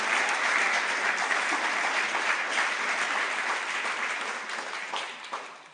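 Audience applause, steady clapping that dies away near the end.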